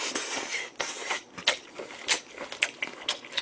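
Close-up wet chewing and lip-smacking of a mouthful of pork neck-bone meat wrapped in a perilla leaf: a quick run of short wet clicks over a soft hiss.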